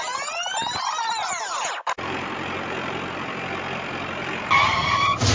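A sweeping sound that rises and falls in pitch, then after a sudden cut about two seconds in, a tractor engine idling steadily. Near the end it gets louder, with steady higher tones on top.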